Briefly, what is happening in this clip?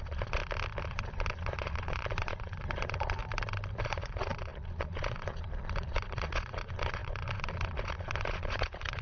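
Steady, loud rumble of riding a cyclocross bike over rough off-road ground, with wind on the microphone and a dense, irregular rattle and crackle from the bike and tyres.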